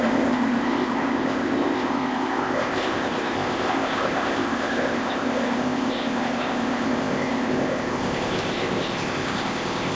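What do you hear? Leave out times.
Cummins ISL9 diesel engine and ZF 6AP1200B automatic transmission of a 2011 Nova Bus LFS city bus, heard from inside the passenger cabin while the bus drives.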